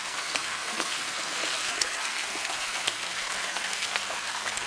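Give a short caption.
Shallow water running steadily over a stone moat floor, with many small splashes and drips as a Samoyed wades through it.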